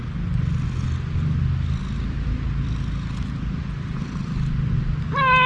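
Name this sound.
cat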